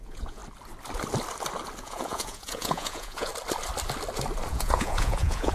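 Water splashing and trickling as a hooked tiger trout is brought to the surface and landed. It grows louder and busier toward the end.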